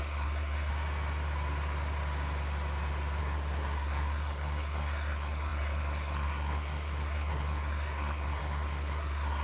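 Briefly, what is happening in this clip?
Komatsu D60P bulldozer's diesel engine running steadily: a loud, even low drone with a thin steady high tone over it, holding constant throughout.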